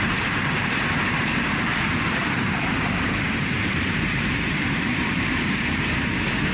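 Automatic plastic crate washing and drying machine running: a steady noise with a low rumble underneath, from its water sprays, pumps and drying blowers, as a crate rides out on the conveyor.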